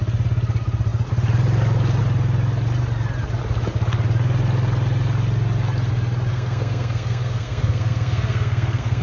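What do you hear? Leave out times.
Tata 407 4x4 light truck's diesel engine running steadily as the truck drives over a rough dirt and gravel track, with stones clattering under the tyres.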